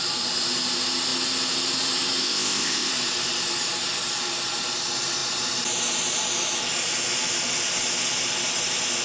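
Hot air rework station blowing a steady hiss onto a graphics card's memory chip to melt its solder for removal.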